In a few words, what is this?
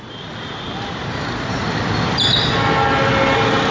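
road traffic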